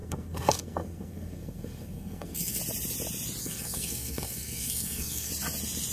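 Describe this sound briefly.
Cleaver chopping potatoes on a wooden chopping board: a run of irregular knocks.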